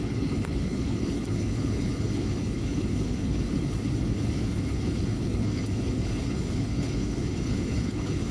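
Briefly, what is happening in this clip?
Airliner cabin noise on final approach: a steady deep rumble of engines and airflow.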